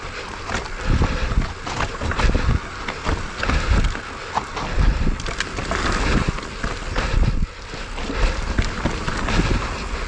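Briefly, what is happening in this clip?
Mountain bike descending a rough dirt trail: wind rushing over the camera microphone, tyres rolling on dirt, and frequent irregular thumps and rattles as the bike hits bumps.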